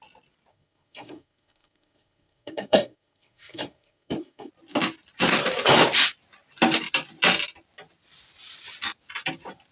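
Pliers clicking and scraping on the crimp tabs of an aluminium radiator header as the tabs are bent straight. Irregular sharp metallic clicks, busiest and loudest around the middle.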